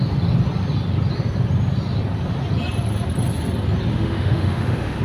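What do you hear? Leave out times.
Busy street traffic, mostly small motor scooters passing close by with their engines running steadily, along with cars.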